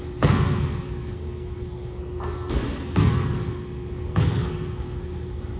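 Basketball thudding on the gym floor and being caught and shot, each hit echoing around the large hall: four sharp hits, one about half a second in, two close together near three seconds, and one at about four and a half seconds. A steady low hum runs underneath.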